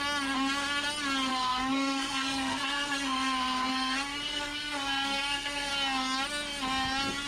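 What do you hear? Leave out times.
Handheld power tool running hard against wooden boat hull planking as it cuts into the plank seams.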